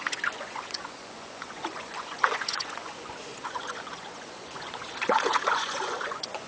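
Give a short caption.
Water splashing as a hooked fish thrashes at the surface of a pond while being played on the line: scattered small splashes.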